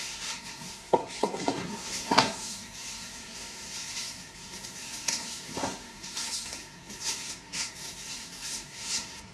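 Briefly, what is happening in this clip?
Knocks and clatter of hard plastic parts being handled as a toy ride-on bike's plastic rear wheel is fitted onto its metal axle.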